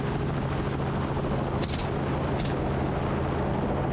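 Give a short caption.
Helicopter running steadily in flight, its rotor and engine drone constant.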